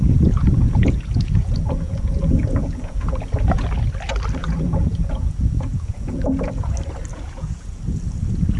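A canoe being paddled through water, with scattered small splashes and drips from the paddle strokes. A steady low wind rumble on the microphone sits beneath them.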